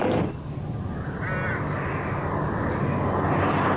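A crow cawing once over a low steady hum, after a short loud sound that cuts off about half a second in. A car engine grows louder near the end.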